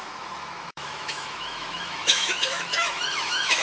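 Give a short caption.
Inside a Dennis Trident double-decker with a Voith three-speed gearbox, the drivetrain whine falls steadily in pitch as the bus slows.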